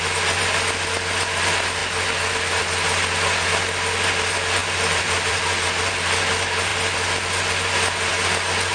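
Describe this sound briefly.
434 cubic-inch small-block Chevrolet V8 racing engine idling steadily, with no revving.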